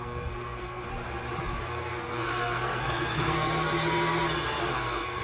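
SMEG retro stand mixer's electric motor running with nothing to mix, its speed turned up partway through so the hum rises in pitch and grows louder, then switched off at the end.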